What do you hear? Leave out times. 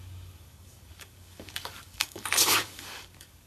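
A few faint clicks.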